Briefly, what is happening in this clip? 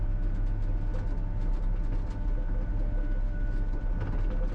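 Sany SY35U mini excavator's diesel engine running steadily under working load, with a steady high whine over the low drone and scattered clicks.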